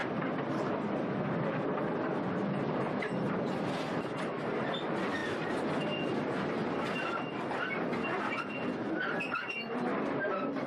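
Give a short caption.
Rail carriage of an underground mine tour rattling and clattering steadily along its track.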